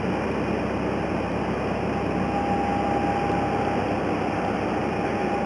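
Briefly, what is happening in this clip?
Jet engines of a Boeing 737-700 airliner on landing approach: a steady rushing noise with a thin, even whine.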